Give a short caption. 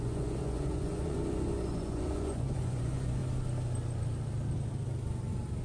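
Motorcycle engine running steadily under way, with the hum of surrounding traffic engines.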